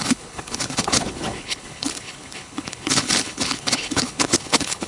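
Plastic wiring-harness connector and loose wires being handled under a Jaguar XKR's dashboard: scattered small clicks and rustles, with a cluster of sharper clicks about three seconds in.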